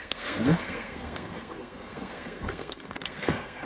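Rustling of clothing and cloth seat upholstery as a person shifts about and settles in a car's back seat. There is a sharp click near the start and a quick run of clicks about three seconds in.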